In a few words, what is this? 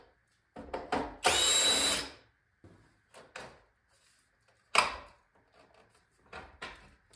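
cordless drill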